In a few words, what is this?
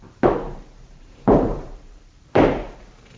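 footsteps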